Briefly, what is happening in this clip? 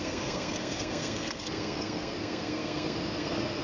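Metal lathe running steadily: an even motor and gearbox hum with a few steady tones.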